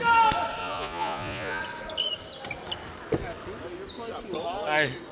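A basketball bouncing a few sharp times on a hardwood gym floor, amid people talking in a large hall.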